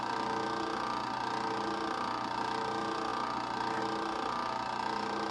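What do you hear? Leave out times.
Drill press motor running steadily at an even pitch, its 3/8-inch bit drilling into a wooden knife-handle block.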